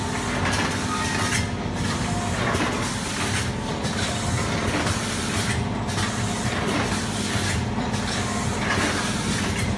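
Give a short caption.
Automatic coffee bag packing machine running: a steady motor hum with repeated mechanical clicking and hissing air, recurring in a regular cycle.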